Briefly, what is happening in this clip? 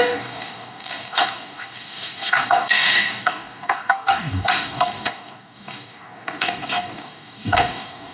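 Hand socket ratchet on a long extension clicking in quick runs as the small M6 bolts of a Toyota RAV4's automatic transmission pan are tightened by hand.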